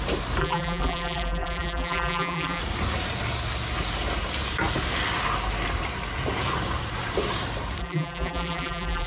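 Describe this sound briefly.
Diced bottle gourd being sautéed and stirred in masala in a stainless steel pot with a wooden spoon: a steady sizzle with scraping and occasional knocks of the spoon on the pot.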